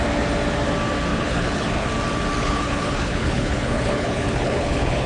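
Steady background noise of a large indoor store: an even rushing hum with a few faint steady tones and no distinct events.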